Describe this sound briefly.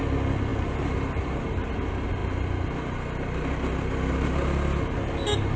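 Yezdi Scrambler's single-cylinder engine running steadily while riding, mixed with wind rushing over the action camera's microphone.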